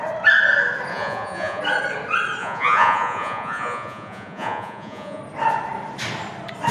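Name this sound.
dog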